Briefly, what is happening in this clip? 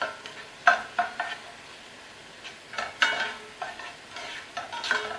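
A sofrito frying in a pot with a steady sizzle, stirred with a utensil that scrapes and knocks against the pot in a dozen or so irregular strokes.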